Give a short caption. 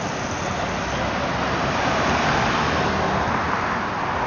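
Road traffic noise: a car passing on the road.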